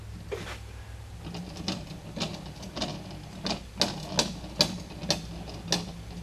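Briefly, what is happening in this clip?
A smooth steel linear rod rolled back and forth by hand across mirror glass.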